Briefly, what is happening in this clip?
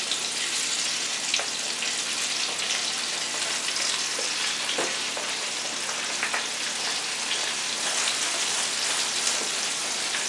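Flour-dredged food frying in hot grease in a skillet.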